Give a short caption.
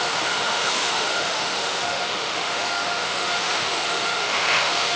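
Airbus A320-200 jet engines running at low power as the airliner taxis, a steady rushing noise with a constant whine through it.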